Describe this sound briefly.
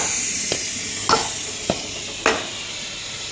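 A cow being milked by hand.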